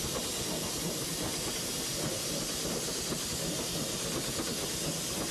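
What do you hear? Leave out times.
Steam locomotive running, heard from inside its cab: a steady mix of steam hiss and wheel and rail noise.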